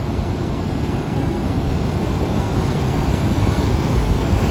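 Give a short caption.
Rough sea surf.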